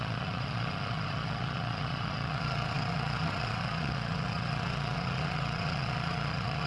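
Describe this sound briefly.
Kellfri towable backhoe's 9 hp petrol engine running steadily, powering the hydraulics as the boom and bucket dig.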